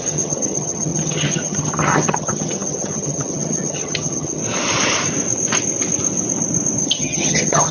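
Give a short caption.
Crickets trilling in a steady, high-pitched night chorus, with a few short soft rustles scattered through.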